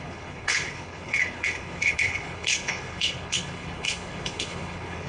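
Crisp fried pani puri shell cracking as a thumb breaks a hole in its top: a quick run of sharp crackles and snaps over about four seconds.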